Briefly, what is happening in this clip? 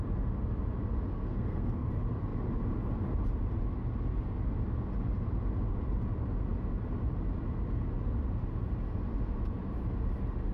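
Car driving at about 50 mph, heard from inside the cabin: steady engine and road-tyre noise.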